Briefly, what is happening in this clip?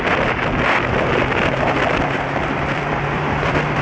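Heavy wind rush buffeting the microphone of a moving motorcycle at road speed, with the engine's low, steady hum underneath.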